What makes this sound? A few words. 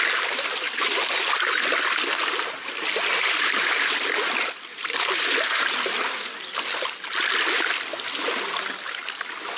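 waves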